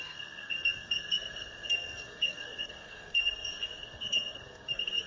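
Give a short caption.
Cricket-like insect chorus.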